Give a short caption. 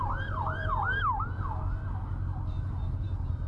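A Honda motorcycle's engine running under way with wind and road rush.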